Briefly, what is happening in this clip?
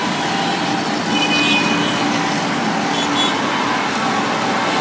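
Steady city street traffic noise, with a few short, thin high tones like car horns sounding here and there.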